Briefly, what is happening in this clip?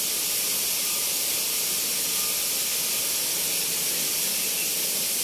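Flour mill machinery running: belt-driven electric grinding mills and their pipework make a loud, steady mechanical noise, mostly a high hiss.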